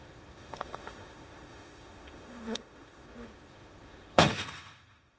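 A single muzzleloader rifle shot about three-quarters of the way through: one very loud, sharp report with a short ringing tail that dies away quickly. Before it, a few faint clicks and ticks over a low steady background.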